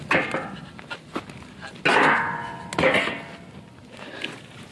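A dog barking three times, the loudest bark about one and a half seconds in.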